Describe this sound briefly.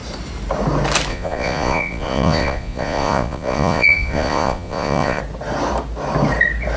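Handling noises on a workbench.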